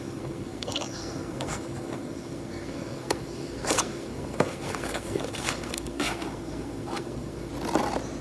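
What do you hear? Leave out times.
Scissors snipping through a folded sheet of paper: a long series of short, sharp cuts at an uneven pace, some coming in quick runs.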